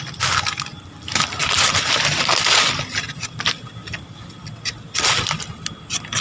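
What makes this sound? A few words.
leaf rustling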